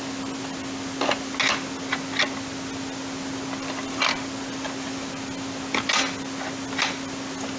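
Hard plastic toy-playset pieces giving a handful of sharp, irregular clicks and knocks as they are handled and pressed back into place on the TrackMaster Demolition at the Docks warehouse, the loudest about six seconds in.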